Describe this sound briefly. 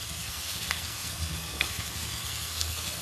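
Sliced bitter gourd and onions sizzling in hot oil in a kadhai over a high gas flame: a steady frying hiss with a low hum underneath.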